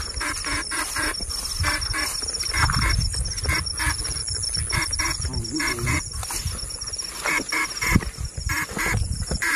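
Frogs croaking in short calls repeated over and over, with a steady pulsing high insect trill behind them. Low thuds of footsteps on wet grass come and go.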